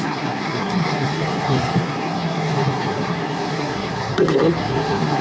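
Steady rush of strong wind and road traffic noise, with a short louder sound about four seconds in.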